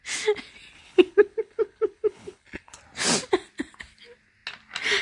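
A woman laughing: a quick run of about six short, even laughs, with a few breathy bursts after it.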